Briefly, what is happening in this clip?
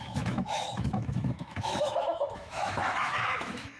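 Packages of frozen food being grabbed from a freezer and set down hard on a stone countertop.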